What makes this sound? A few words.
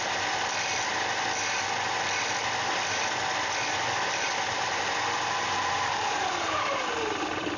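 belt sander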